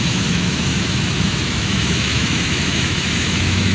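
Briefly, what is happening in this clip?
Steady rain on a car's roof and glass, heard from inside the cabin, over the low rumble of the car in traffic.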